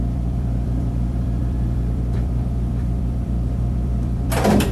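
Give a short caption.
Steady low hum.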